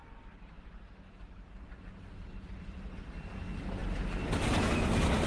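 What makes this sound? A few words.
train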